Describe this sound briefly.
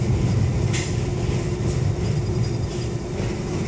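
London Underground District line train heard from inside the carriage as it runs along the track: a steady low rumble.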